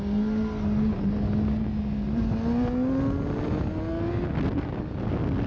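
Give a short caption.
2005 Kawasaki ZX-10R's inline-four engine heard from on board at speed, under heavy wind rush on the microphone.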